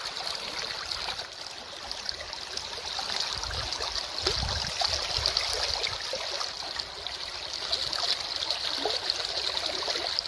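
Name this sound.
river water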